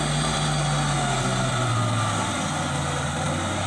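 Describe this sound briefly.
Kubota M6040SU tractor's diesel engine working under plowing load.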